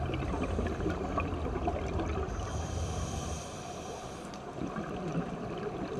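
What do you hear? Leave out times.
Underwater scuba ambience heard through a GoPro's waterproof housing.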